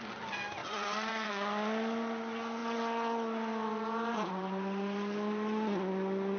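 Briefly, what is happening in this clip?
Rally car engines revving hard on track, their pitch climbing and dropping again and again through gear changes as the cars pass, with short sharp cracks among the engine notes.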